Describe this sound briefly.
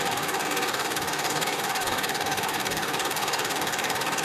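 Super 8 film projector running steadily: a continuous mechanical whir and clatter with a constant hum underneath, unchanged throughout.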